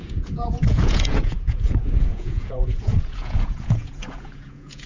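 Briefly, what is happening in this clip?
Indistinct voices on a small fishing boat.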